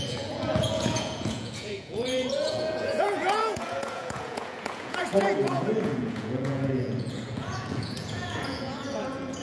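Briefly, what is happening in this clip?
Basketball game in a gym: a ball dribbling and sneakers squeaking on the hardwood under players' and spectators' voices.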